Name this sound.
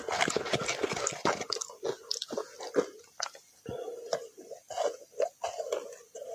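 ice chewing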